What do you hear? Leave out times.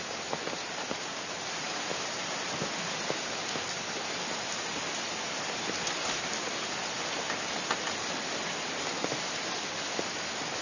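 Steady rain, with many small drops ticking on an umbrella held overhead.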